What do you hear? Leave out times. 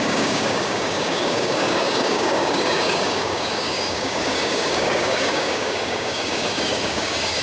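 Freight cars of a long mixed freight train rolling steadily past: an even, loud rumble and clatter of steel wheels on the rails, with a faint wavering squeal from the wheels.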